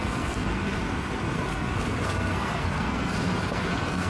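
Steady low mechanical hum with a faint steady whine above it, the background drone of a concrete parking garage.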